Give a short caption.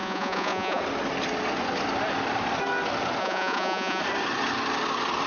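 Outdoor street noise: a crowd's background voices over road traffic.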